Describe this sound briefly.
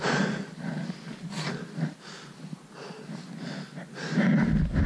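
A hiker breathing hard while walking through snow, in uneven puffs.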